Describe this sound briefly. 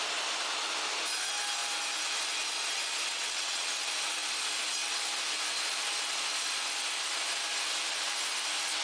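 A band sawmill's blade running and sawing lengthwise through a log, a steady rasping whine of blade in wood.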